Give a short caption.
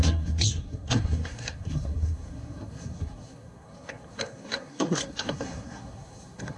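Quick, irregular clicks and clinks of a socket wrench and metal parts as bolts on the EGR valve of a Ford 4.6 V8 are worked loose, over low rubbing and knocking close to the microphone.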